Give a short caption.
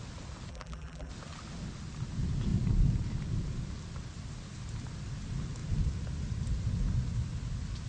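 Steady rain falling in a forest.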